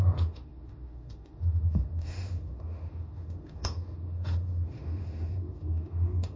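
Small plastic building bricks clicking as they are handled and pressed together, a few sharp clicks with the loudest about three and a half seconds in, over a low steady hum.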